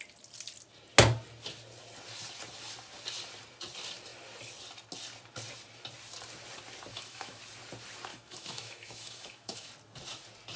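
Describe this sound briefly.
Fingers rubbing water into damp semolina dough in a stainless steel bowl, making soft, scattered wet rustling and squishing.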